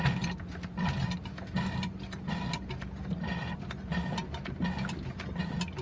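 Hand-operated oil extraction pump being worked in steady, even strokes, about five every four seconds, sucking old automatic transmission fluid out of a boat gearbox through its dipstick hole into a bottle.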